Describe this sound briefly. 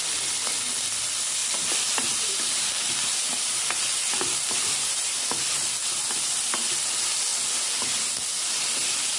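Meat, tomatoes and onions sizzling steadily as they sauté in a hot pot, with occasional short knocks and scrapes from a wooden spoon stirring them.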